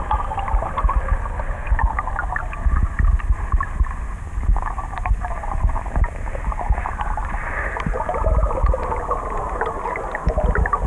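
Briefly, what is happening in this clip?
Muffled underwater sound from a camera held in a river.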